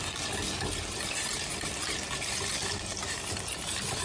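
Wire whisk stirring brown rice farina (grits) in a stainless steel saucepan: a steady scraping swish.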